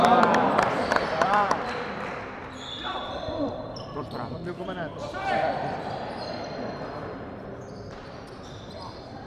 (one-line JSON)
{"title": "Camí de Borriol a la Costa, s/n, Castellón, Espanya - Partida de pilota del Torneig de Magdalena 2018 al trinquet de Castelló", "date": "2019-03-26 18:28:00", "description": "Enregistrament binaural de la partida d'escala i corda del Trofeu Magdalena de pilota, celebrat al Trinquet Municipal de Castelló de la Plana. La parella formada per Soro III i Héctor van derrotar a Genovés II i Javi.", "latitude": "40.01", "longitude": "-0.04", "altitude": "29", "timezone": "Europe/Madrid"}